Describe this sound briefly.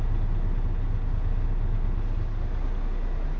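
Steady low drone of a Volvo B12BLE city bus's diesel engine and running gear, heard from inside the passenger cabin.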